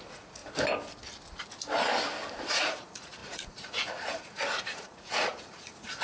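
A hand scraper working over cast-iron vise parts coated in paint remover, making irregular wet scraping strokes, about six in all, as the softened paint is scraped off.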